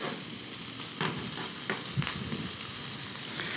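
An egg sizzling as it fries in a nonstick skillet with no oil, with a few faint clicks along the way.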